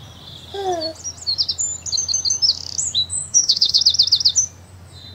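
A songbird singing a run of high chirps and whistles, ending in a quick trill of about eight notes that stops about four and a half seconds in. About a second in there is a short falling tone.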